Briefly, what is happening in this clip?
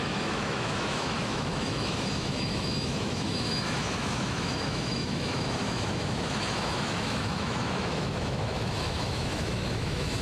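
Jet engines of a taxiing Boeing 757 airliner, a steady whine over a low rumble.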